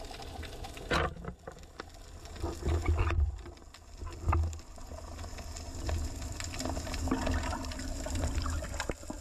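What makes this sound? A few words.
underwater ambience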